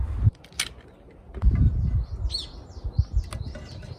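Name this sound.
bird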